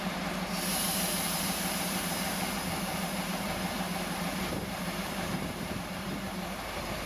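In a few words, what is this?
train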